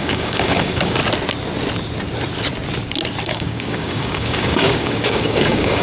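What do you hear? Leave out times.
Dry leaf litter and twigs on a forest floor rustling and crackling as someone moves and works through it, with scattered small snaps.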